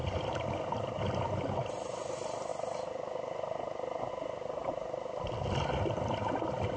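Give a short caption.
Scuba diver breathing through a regulator, heard underwater.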